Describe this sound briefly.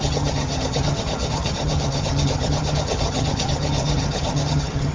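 Toothbrush scrubbing against teeth, a steady brushing rub that goes on without a break.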